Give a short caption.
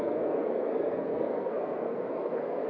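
The 'ocean in a seashell' sound, as heard with a seashell held to the ear: a steady rushing noise, strongest in the lower middle range, with no breaks or changes.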